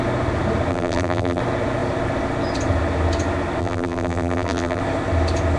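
A few faint computer mouse clicks, spaced irregularly, over a steady low hum: webcam software settings being changed.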